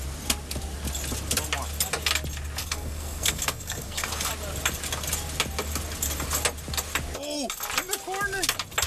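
Twin outboard motors on a center-console boat running under throttle, a steady low drone that drops away about seven and a half seconds in. Over the rush of water along the hull come many sharp knocks and rattles. A shouted voice follows near the end.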